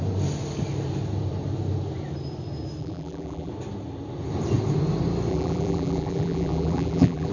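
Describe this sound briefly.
A Mercedes-Benz O530G Citaro articulated bus with a ZF Ecomat automatic gearbox, heard from inside while under way: a steady engine and drivetrain drone.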